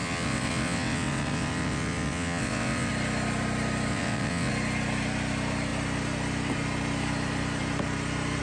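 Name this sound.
engine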